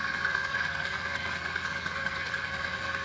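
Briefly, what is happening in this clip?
Portable core drilling rig running steadily, its electric motor turning the drill rod in the hole, with a steady hum over a fast, even throb.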